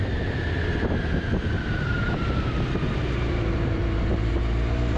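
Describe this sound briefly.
Motorcycle engine running on the move, its pitch climbing and dropping back several times, with wind buffeting the microphone.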